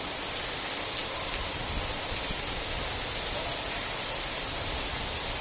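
Heavy rain pouring onto a flooded street and puddles, a steady hiss.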